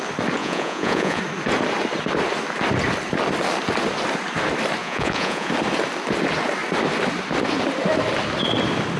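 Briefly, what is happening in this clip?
Footsteps of a hiker walking along a dirt forest trail: an uneven, continuous run of steps with small knocks and rustles.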